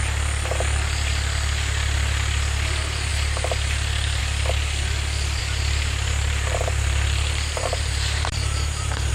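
Open-field ambience: a steady low drone under a faint high insect buzz, with a handful of short calls from a small animal at irregular moments and a single sharp click near the end.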